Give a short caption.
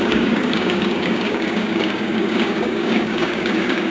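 Model train running along the layout's track: the wheels rumble and click over the rail joints.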